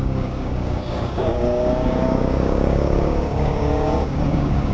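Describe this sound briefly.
A motorcycle engine heard from the rider's own bike, running at road speed over a steady rush of wind. The engine note rises and falls again and again as the rider accelerates, shifts gears and rolls off through traffic.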